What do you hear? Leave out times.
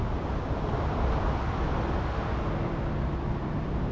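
City street traffic: motor vehicles passing, a steady low rumble that swells several times as vehicles go by close.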